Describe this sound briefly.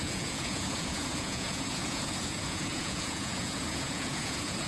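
Waterfall pouring over rock into a pool.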